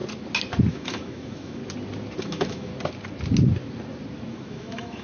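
Scattered light clicks and ticks of metal tweezers tapping and picking at a TV power-supply circuit board, with two dull knocks, one about a second in and a louder one about three and a half seconds in.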